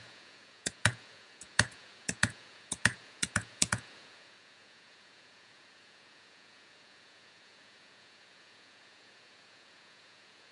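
A quick, irregular run of about a dozen sharp clicks of computer keys, stopping about four seconds in, leaving only a faint steady hiss.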